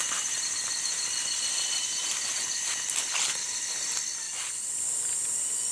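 Steady high-pitched drone of insects in tropical scrub, growing stronger about four and a half seconds in, with a few faint clicks and scuffs that fit footsteps on the path.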